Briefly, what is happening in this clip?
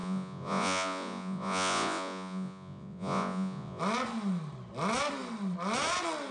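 Kawasaki Z1000's inline-four engine breathing through an aftermarket full exhaust system, revved in repeated quick throttle blips.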